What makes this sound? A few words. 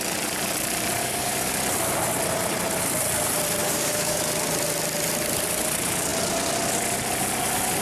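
kart engine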